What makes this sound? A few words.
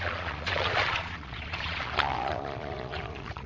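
water splash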